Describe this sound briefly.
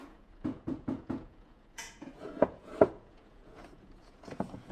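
Plastic bottles and tubs being moved about on a wooden shelf: a rustle and a quick run of light knocks.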